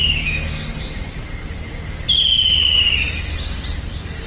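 A bird calling twice, each call a high whistled trill that slides down in pitch over about a second, over a faint low steady hum.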